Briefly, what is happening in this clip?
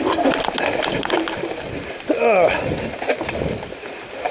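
Mountain bike rolling fast over a dirt singletrack: tyre and trail noise with the bike rattling, broken by sharp knocks as it goes over roots and log steps.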